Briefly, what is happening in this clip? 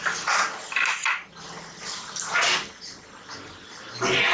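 Curry gravy boiling in a wide pan while a spatula stirs it, with a few soft scrapes and swishes.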